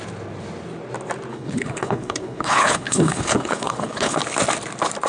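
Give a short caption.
Plastic-wrapped trading card packs being handled and set down on stacks on a table.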